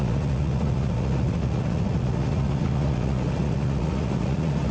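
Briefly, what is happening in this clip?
Volvo B7TL bus's Volvo D7C six-cylinder diesel engine running under way, heard inside the passenger saloon over road noise. It is loud and steady, and the engine note changes pitch a couple of times.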